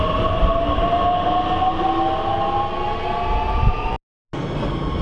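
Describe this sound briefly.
Bombardier Talent 2 electric multiple unit pulling away, the whine of its traction drive rising steadily in pitch as it gathers speed, with rail noise underneath.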